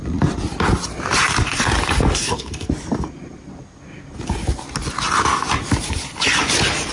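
Pages of a printed paper catalogue being turned and handled: two bouts of paper rustling, the first about a second in and the second about four and a half seconds in, with a few soft knocks.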